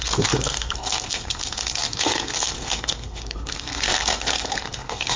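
The cellophane wrapper of a Panini Prizm basketball cello pack crinkling and crackling as it is torn open by hand. The crackles come in a dense run, with louder bursts about three and a half seconds in and again near the end.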